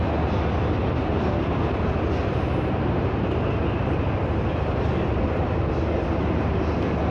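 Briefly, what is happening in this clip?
Steady background din of a busy exhibition hall: indistinct voices over a continuous low rumble, with no distinct events.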